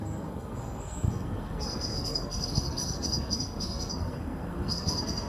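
Crickets chirping in rapid pulsing trains, joining in about one and a half seconds in and pausing briefly near the end, over a steady low rumble.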